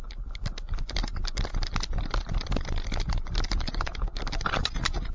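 Dense crackling, snapping and scraping of dry brush and twigs against a dog-mounted GoPro as a German Shorthaired Pointer pushes through thicket, with heavy rumbling knocks from the dog's movement on the camera. It jumps to full loudness about a third of half a second in and stays loud and busy.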